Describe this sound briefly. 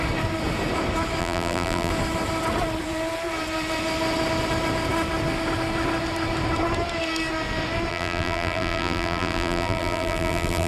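Electric motor of an AquaCraft MiniMono RC speedboat running with a steady high whine.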